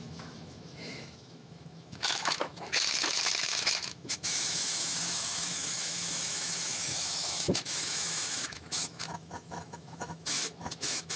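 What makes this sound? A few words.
spray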